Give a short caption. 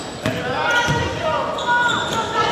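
A basketball being dribbled and bounced on a hardwood gym court, with repeated short knocks throughout. Indistinct voices of players and spectators are heard under it.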